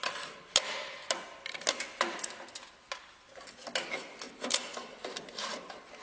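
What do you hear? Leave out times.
Metal clicks, knocks and clatter from a stainless-steel lockbox drawer being opened and shut and a key being worked in its lock, over close clothing and hand rustle on a body-worn mic.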